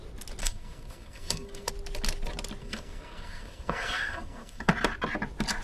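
A steel bike lock being handled with gloved hands at the bike frame: irregular metal clicks and clacks with rubbing and scraping.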